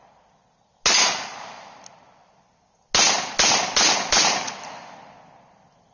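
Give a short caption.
Seven shots from a Taurus 627 Tracker .357 Magnum revolver, each ringing out briefly after the crack.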